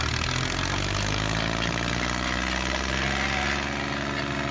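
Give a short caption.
A few duck quacks over a steady rustling, ticking background.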